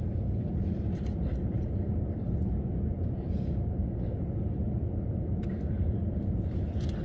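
Steady low rumble of an idling car engine heard inside the cabin, with a short rustling noise and a click near the end.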